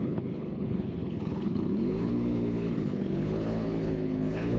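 Old two-stroke scooter engine revved hard while its rear tyre is stuck in sand in a shallow river: a rough low running at first, then from about two seconds in the revs climb, dip briefly and climb again, falling away just at the end.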